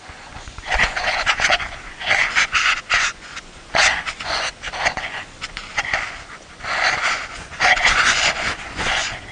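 A person breathing hard close to the microphone: heavy, uneven gusts of breath about once a second, with a few sharp knocks in between.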